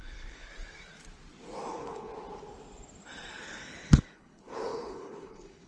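A rock climber breathing hard while climbing, with long breaths in and out roughly once a second. One sharp knock, the loudest sound, comes a little past three and a half seconds in.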